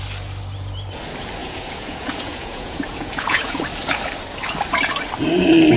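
A steady low hum that cuts off about a second in, then water splashing and trickling, with the loudest splash near the end.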